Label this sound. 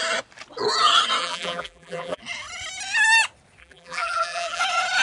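pig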